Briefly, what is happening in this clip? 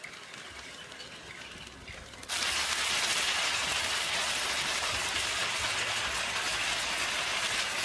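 Duck meat and chillies frying in a pan over a wood fire, a steady sizzling hiss.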